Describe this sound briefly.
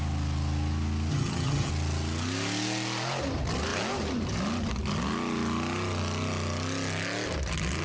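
Formula offroad buggy's engine, starting abruptly.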